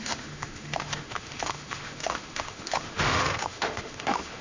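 Hooves of a horse pulling a buggy clip-clopping on a paved road at a walk, about three strikes a second, with a short burst of noise a little past three seconds in.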